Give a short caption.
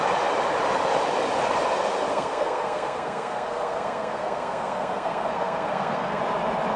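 Steam-hauled mainline train passing close by.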